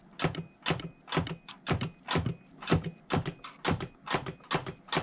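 Handheld kWeld spot welder firing in rapid succession, about four sharp snapping welds a second, as the probes fuse nickel strip onto LiFePO4 32650 cells; a thin high whine comes and goes between the welds.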